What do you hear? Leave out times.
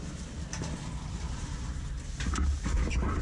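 Small traction elevator arriving and its automatic sliding doors opening, mixed with irregular thumps, clicks and rustle as someone steps into the cab with the camera.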